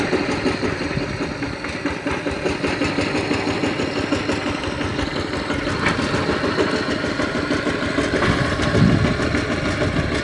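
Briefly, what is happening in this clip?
Engine of a two-wheel walking tractor pulling a loaded trailer, running steadily.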